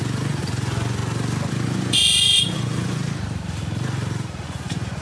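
Motorcycle engine running with a steady, rapid pulsing at low riding speed. About two seconds in, the engine eases briefly while a short high-pitched ringing sound cuts in.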